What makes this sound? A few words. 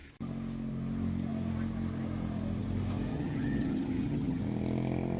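engine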